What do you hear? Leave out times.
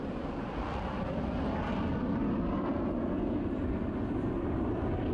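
Lockheed Martin F-35C Lightning II's single Pratt & Whitney F135 afterburning turbofan, loud and steady as the jet flies its display turns.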